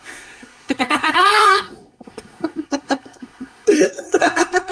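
Laughter: a drawn-out laugh about a second in, then choppy bursts of laughing, loudest near the end.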